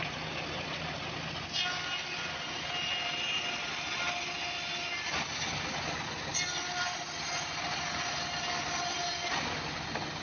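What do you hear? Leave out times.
Homemade bandsaw sawmill ripping teak into boards: the band blade cutting through the wood over the steady running of the machine. The sound shifts abruptly several times.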